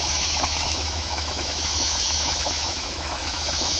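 Steady outdoor background noise: an even, high hiss over a low, constant hum, with a few faint ticks.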